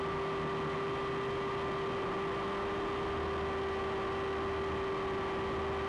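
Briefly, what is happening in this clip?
Helicopter in flight.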